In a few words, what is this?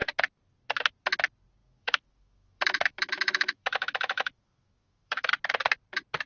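keyboard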